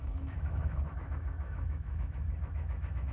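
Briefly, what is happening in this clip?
6.5-litre Detroit Diesel V8 cold start.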